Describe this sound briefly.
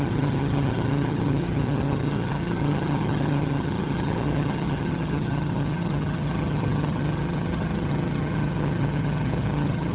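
Predator 6.5 hp single-cylinder four-stroke engine driving a small boat motor, running steadily under way.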